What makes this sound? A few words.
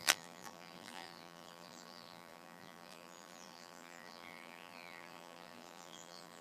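airsoft rifle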